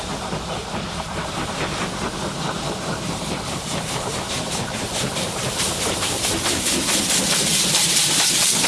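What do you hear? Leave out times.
DT668 steam locomotive running, a loud noise with a fast even beat.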